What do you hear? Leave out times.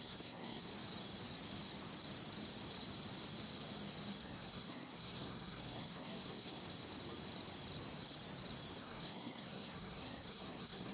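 Crickets trilling faintly and steadily at one high pitch.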